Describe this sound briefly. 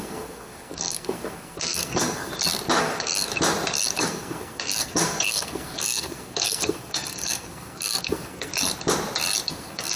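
Hand socket ratchet clicking in runs, with pauses, while backing off the rocker-arm fasteners on a small overhead-valve engine's cylinder head.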